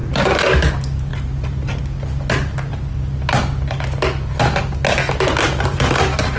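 Irregular light taps and clicks of a felt-tip marker drawing on an inflated latex balloon, with the balloon's rubber rubbing and squeaking in the hands. The taps come more often in the second half.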